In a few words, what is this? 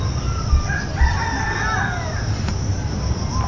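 rooster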